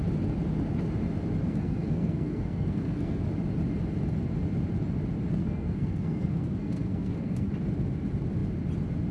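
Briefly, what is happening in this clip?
Boeing 737-800's CFM56-7B turbofan engines at takeoff thrust, heard inside the cabin over the wing: a loud, steady, deep rumble through the takeoff roll, liftoff and initial climb.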